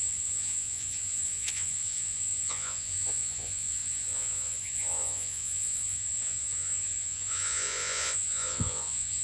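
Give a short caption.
Steady high-pitched insect chorus droning without a break, with scattered short calls from other animals over it.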